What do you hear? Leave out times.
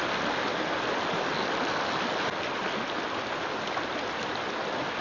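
Creek water rushing steadily over rocks in the East Fork of the San Juan River.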